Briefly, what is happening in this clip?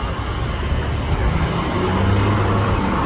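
Diesel intercity coach buses pulling away and driving past: engine rumble swells.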